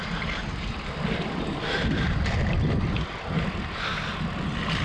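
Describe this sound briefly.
Wind buffeting the microphone over the steady rumble of wheels rolling along a concrete path, with scattered light clicks and rattles.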